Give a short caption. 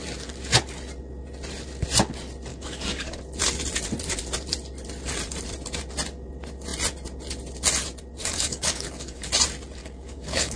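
Dry, papery onion skin crackling and tearing as it is peeled.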